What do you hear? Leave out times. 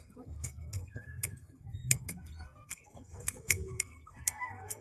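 Hobby side-cutters snipping plastic model-kit parts off their runners: many sharp, irregular clicks. Birds call in the background.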